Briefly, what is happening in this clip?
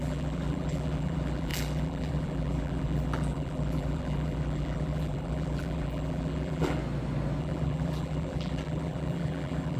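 Scattered light clinks of metal chopsticks and tableware over a steady low room hum.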